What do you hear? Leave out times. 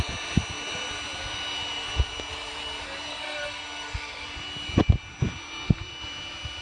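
Electric air pump running steadily with a constant whine, inflating an inflatable raft through its valve. A few short knocks and bumps from handling the raft and pump break in now and then.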